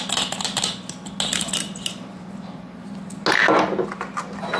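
Small plastic clicks and knocks of a spray bottle's black pump head being handled and unscrewed from its clear acrylic bottle, with one louder short rush of noise just before three and a half seconds in, over a faint steady hum.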